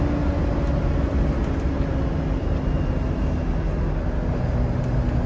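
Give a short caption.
A Volvo B7TL double-decker bus under way, heard from inside the lower deck: its diesel engine gives a steady low rumble.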